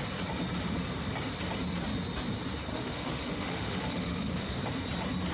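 Hull Trains Class 802 passenger train rolling past, its wheels clicking over rail joints in a steady run, with a low rumble and a thin, steady high whine.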